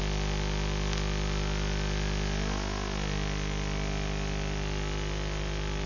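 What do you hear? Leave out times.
Steady electrical hum with a static hiss, the interference noise of an FPV video link's audio rather than any sound from the field.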